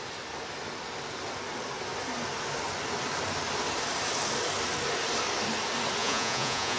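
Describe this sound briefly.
Model railway trains running round the layout.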